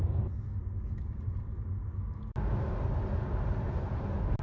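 Mercedes-AMG CLS63 (5.5-litre biturbo V8) at highway speed, heard from inside the cabin: a steady low rumble of engine and road noise. About halfway through it cuts off abruptly and gives way to a brighter, hissier rumble.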